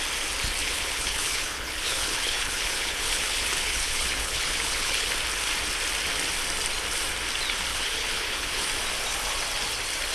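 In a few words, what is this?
frying meat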